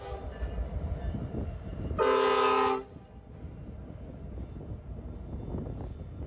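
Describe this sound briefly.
Diesel locomotive horn sounding for a grade crossing.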